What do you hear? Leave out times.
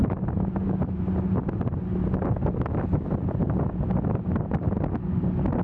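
A motor vehicle's engine running with a steady drone, heard from on board while it drives, with wind buffeting the microphone.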